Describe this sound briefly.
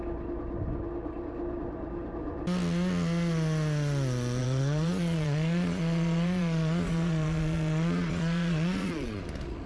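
Two-stroke chainsaw with a 20-inch bar cutting into a thick tree trunk.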